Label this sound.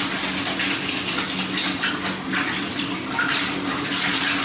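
sink water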